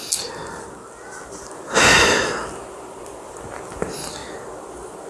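A man sighing: one audible breath out about one and a half seconds in that fades within a second, with a couple of faint clicks around it.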